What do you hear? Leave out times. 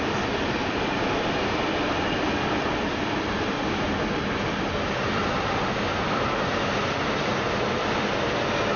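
Freight train wagons rolling past on the track with a loud, steady rush.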